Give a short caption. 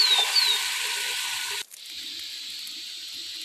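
A metal spatula knocking and scraping against a cooking pot as mutton masala is stirred and fried in oil, with a sizzle underneath.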